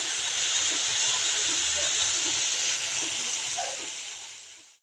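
Cauliflower and potato pieces frying in oil in a wok: a steady sizzle that fades out shortly before the end.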